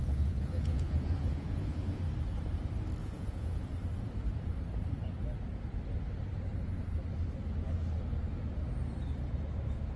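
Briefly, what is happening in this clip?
Steady city street traffic noise with a heavy low rumble, and indistinct voices of people nearby.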